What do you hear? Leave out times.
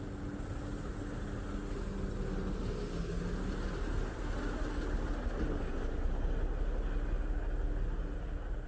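Heavy diesel truck engine idling, with a steady machinery hum of two held tones.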